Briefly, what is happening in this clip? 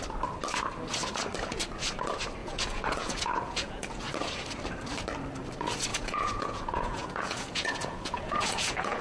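Pickleball paddles hitting a plastic ball in a long rally.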